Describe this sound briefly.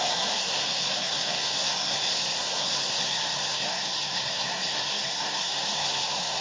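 Ghia Streamline X Gilda's AiResearch gas turbine running over a steady rush of air.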